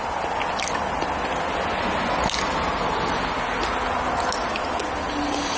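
Close-miked chewing of soft pancakes, with a handful of sharp clicks from a metal knife and fork against a ceramic plate, over a steady background hiss.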